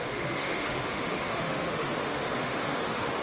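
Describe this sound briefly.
Radio-controlled model tractors running while ploughing and harrowing loose soil, a steady mechanical noise with a faint whine that comes and goes, over the constant din of a busy exhibition hall.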